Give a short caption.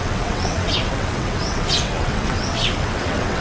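House sparrows chirping.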